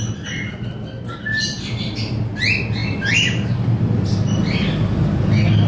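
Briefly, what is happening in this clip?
Cockatiels chirping and calling in a string of short calls, some of them loud and close, over a steady low hum.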